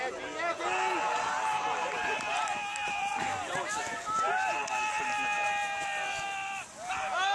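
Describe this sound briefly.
Several people shouting across an ultimate frisbee field, their voices overlapping.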